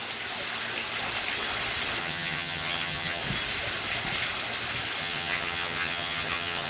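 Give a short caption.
Steady rush of running water in a backyard swimming pool.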